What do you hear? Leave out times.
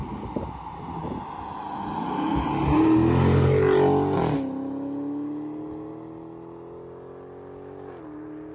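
Dodge Charger Scat Pack's 392 (6.4-litre) HEMI V8 on its stock exhaust, accelerating past in a flyby.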